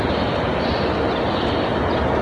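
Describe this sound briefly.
Steady rumbling background noise inside a large hall.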